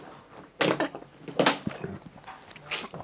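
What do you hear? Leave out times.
Clip-lock plastic food container being opened: several sharp plastic clacks and knocks as the lid's clips snap and the lid comes off.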